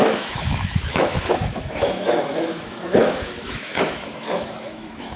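Radio-controlled monster truck driving across a concrete floor and jumping plywood ramps, with a few sharp knocks and thumps as it hits the ramps and lands. The loudest thump comes about two and a half seconds in.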